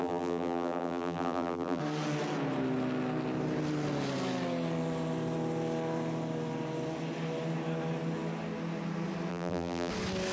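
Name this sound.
race car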